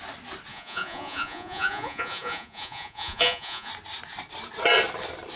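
Metal bowls scraped and rubbed across a hard floor by small children, with irregular rattling and two sharp clanks of metal on metal or floor, the louder one near the end.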